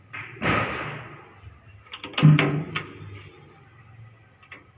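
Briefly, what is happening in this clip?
HMT 2511 tractor's two-cylinder diesel engine running.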